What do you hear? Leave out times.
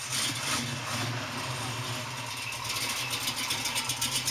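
A car engine running steadily.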